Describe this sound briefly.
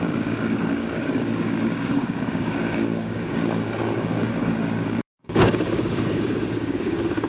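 Mil Mi-8-type twin-turbine helicopter running at full power with its main rotor turning as it lifts off the pad, a steady turbine whine over rotor noise.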